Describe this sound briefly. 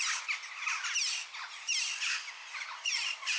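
Jackdaws calling: a busy, unbroken chatter of short, sharp calls that overlap one another.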